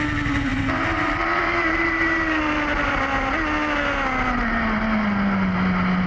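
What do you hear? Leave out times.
Stock BMW S1000RR's inline-four engine on a track lap, heard from an onboard camera over wind rush.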